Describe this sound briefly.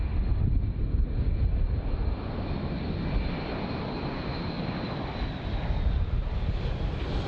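Airbus A400M military transport flying low past, its four TP400-D6 turboprop engines with eight-bladed propellers droning loudly under a heavy rumble.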